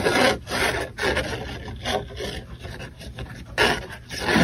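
Plastic nozzle of a tacky glue bottle scratching along textured cardstock as a bead of glue is squeezed out, in short irregular strokes.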